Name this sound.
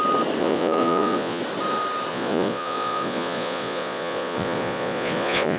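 backup alarm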